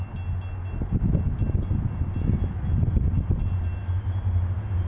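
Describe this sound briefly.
Three EMD SD40-2 diesel locomotives, with their 16-cylinder two-stroke engines, drawing near at the head of a freight train.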